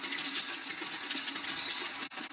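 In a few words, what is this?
crowd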